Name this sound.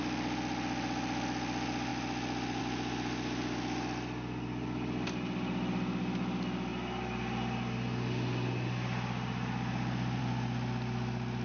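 diesel generator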